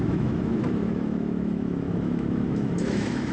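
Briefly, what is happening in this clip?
Steady low rumble of street traffic.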